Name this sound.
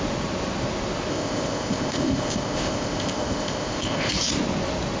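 book pages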